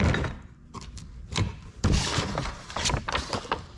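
Hands handling the parts of a hydraulic clutch conversion kit in a cardboard box: a sharp knock at the start, then scattered clicks and rustling of paper and cardboard.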